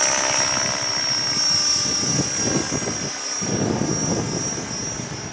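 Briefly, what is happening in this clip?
Align T-Rex 600 radio-controlled helicopter flying, its motor and rotor giving a steady high-pitched whine. The sound fades as it flies far off.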